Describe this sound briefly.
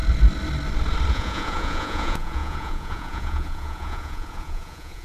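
Wind buffeting and road rumble on a motorcycle-mounted camera, with the motorcycle running underneath.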